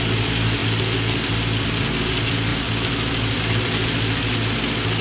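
Heavy rain pelting down on a boat, a dense steady hiss, over the steady drone of the boat's engine.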